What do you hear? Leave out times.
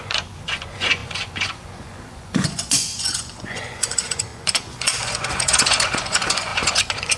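Hand socket ratchet clicking in quick runs while main bearing cap bolts on a 383 Mopar big-block are run down to snug, with metal clinks of the caps and tools between the runs.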